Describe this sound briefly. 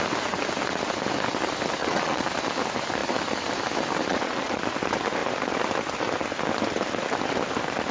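Steady rain pattering on the tent fabric, a dense, even patter of drops.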